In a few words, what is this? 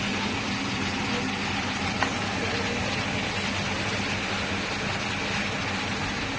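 background hum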